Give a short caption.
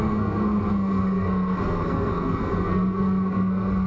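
Yamaha WaveRunner personal watercraft running at speed.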